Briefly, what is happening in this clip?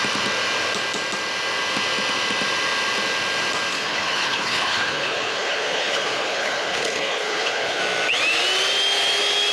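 Electric hand mixer running, its beaters churning mashed potato in a stainless steel pot.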